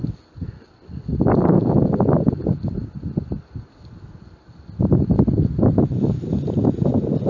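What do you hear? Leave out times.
Wind buffeting the microphone in gusts, with several brief lulls.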